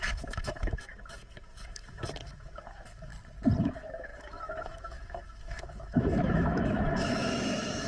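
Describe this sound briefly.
A scuba diver breathing underwater through an Atomic regulator: each exhalation sends a rush of bubbles out of the exhaust, with the hiss of air on each inhalation. There are several breaths.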